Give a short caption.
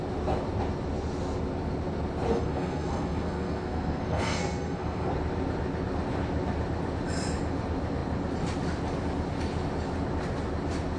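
Meitetsu electric train running along the track, heard from inside the front of the car: steady rolling noise with wheels clicking over rail joints and points, and a few brief high wheel squeals.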